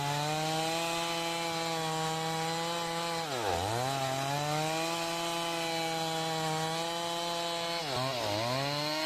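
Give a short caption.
Two-stroke Stihl chainsaw cutting wood at full throttle.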